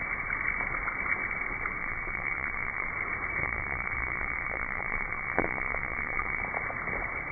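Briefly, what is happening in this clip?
Mass emergence of Mexican free-tailed bats, heard as a steady, dense rushing with many faint scattered ticks, slowed down with the slow-motion footage so it sounds low and muffled with no high end.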